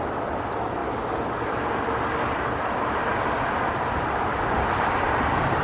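Approaching diesel freight locomotives running on the main line, a steady rumble that grows louder toward the end.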